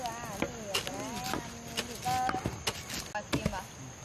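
A steel hoe chopping into burnt hillside soil, about six sharp strikes at uneven intervals.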